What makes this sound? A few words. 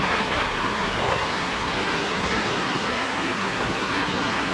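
waterfall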